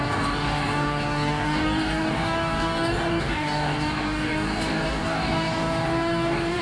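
BMW M3 rally car engine pulling hard at high revs, its pitch climbing slowly, with a brief dip in revs about three and a half seconds in.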